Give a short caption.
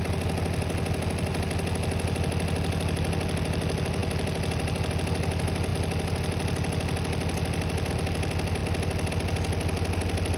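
Multi-needle commercial embroidery machine stitching steadily with a fast, even rattle of needle strokes as it sews down the edges of twill appliqué letters.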